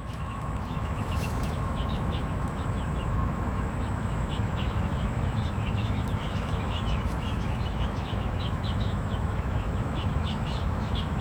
In Riverside Park, Under the bridge, Traffic Sound
Zoom H4n +Rode NT4
New Taipei City, Taiwan, 19 January, 15:26